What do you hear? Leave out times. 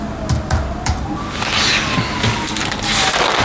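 Laptop keyboard being typed on in scattered clicks.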